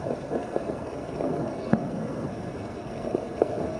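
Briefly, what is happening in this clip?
Distant fireworks display: a continuous low rumble of overlapping booms and pops, with a sharper bang standing out now and then.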